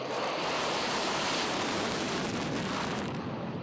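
Single-engine F-16 fighter jet taking off on afterburner: a loud, rushing jet roar that swells in the first half second, holds steady, and eases slightly near the end.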